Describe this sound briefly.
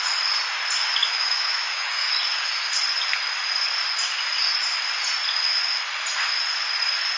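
Night chorus of crickets and other insects: a steady high-pitched trill over a dense hiss of calling, with many short irregular chirps above it.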